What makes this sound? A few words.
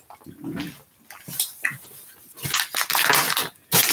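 candy wrapper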